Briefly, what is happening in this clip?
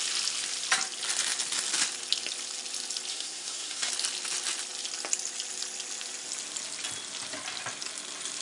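A whole golden pomfret deep-frying in a pan of hot oil: a steady hiss of bubbling oil, fine crackling throughout, and a few sharper pops.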